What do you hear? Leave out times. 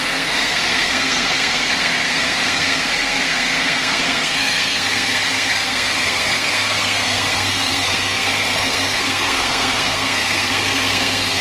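Vertical band sawmill cutting lengthwise through a log, a steady, unbroken saw noise.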